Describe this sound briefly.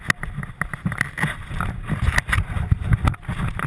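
Mountain bike rolling fast over a dirt forest trail: a constant low rumble from the tyres on the ground, with dense, irregular rattling and clicks as the bike jolts over bumps.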